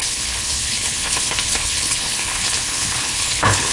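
Freshly added diced bacon frying in hot lard in an aluminium pan: a steady high sizzle with scattered small pops, and one sharper click near the end.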